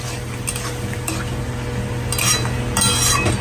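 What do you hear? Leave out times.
Metal spoon stirring chicken curry in a metal kadai, scraping and clinking against the pan.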